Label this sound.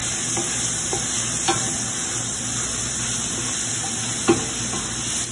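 frying vegetables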